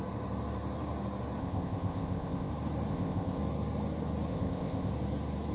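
Diesel engine of a laden Mitsubishi Fuso truck running steadily as it approaches, a low hum growing slowly louder.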